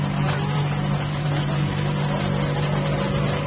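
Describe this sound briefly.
Busy street ambience: a steady, low engine drone runs throughout under a general noise of traffic and the street, with voices in the background.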